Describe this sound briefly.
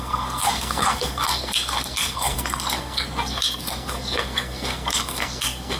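A person chewing and biting food close to the microphone.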